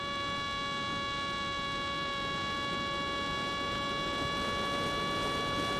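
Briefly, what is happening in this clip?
Zagi flying wing's 2200 kV brushless electric motor and propeller whining at one steady high pitch under constant throttle, with a rush of wind noise, heard from a camera on board.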